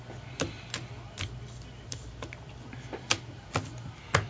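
Trading cards being flipped and handled during a pack opening: a string of sharp, irregular clicks and taps, about two a second, over a low steady hum.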